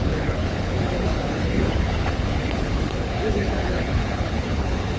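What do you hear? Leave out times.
Steady rushing of Dunn's River Falls' cascading water, with faint voices of other people in the background.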